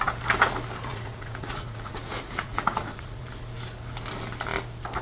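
Paper pages of a small instruction manual rustling and flicking as it is leafed through, in a handful of short, faint rustles. A low steady hum runs underneath.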